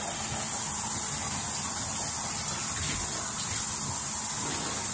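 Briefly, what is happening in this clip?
Handheld shower sprayer spraying water steadily onto a large dog's wet coat, rinsing it in a bathtub.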